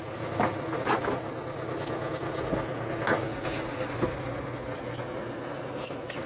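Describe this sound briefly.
Scissors snipping and a rotary cutter working through cotton fabric, many short crisp clicks over a steady low hum.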